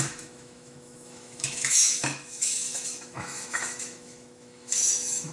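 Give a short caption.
Metal clinks, knocks and scraping as the wooden fore-end of a Marlin 1895 lever-action rifle is slid off the barrel and the magazine tube and spring come out, in a string of separate clicks with two longer scrapes.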